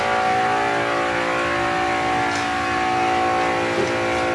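Power wheelchair drive motors geared 21:1 whining steadily as the robot drives and turns, with a light click about four seconds in.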